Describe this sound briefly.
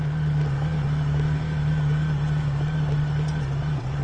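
Hero Xpulse 200 Rally's single-cylinder four-stroke engine running under load on a rocky climb.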